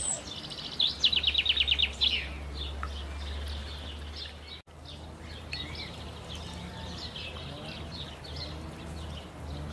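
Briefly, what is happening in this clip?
Songbirds singing.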